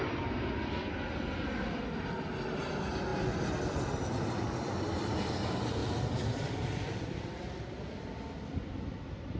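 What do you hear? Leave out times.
Airbus A330 jet airliner on final approach passing low overhead: its engine noise builds from a distant rumble with a thin steady whine, swells loudest as it passes over with a sweeping, phasing rise and fall, and stays loud as it moves away.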